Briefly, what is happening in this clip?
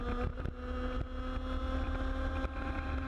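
Onboard sound of a 125cc two-stroke TaG racing kart engine at race pace, its pitch climbing on the straights and dropping each time the driver lifts for a corner.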